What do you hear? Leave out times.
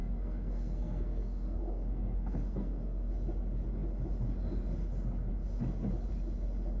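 Vintage diesel railcar running along the line, heard from on board.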